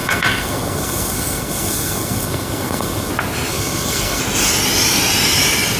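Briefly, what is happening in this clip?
Chalk on a chalkboard.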